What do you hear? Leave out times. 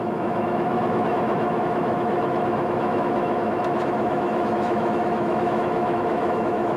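Centre lathe running and turning a metal bar held between centres, the tool cutting and throwing off swarf.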